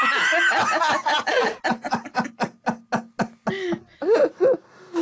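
People laughing at a punchline. First comes a burst of overlapping laughter, then short rhythmic ha-ha pulses at about four a second, and near the end a voice slides down in pitch.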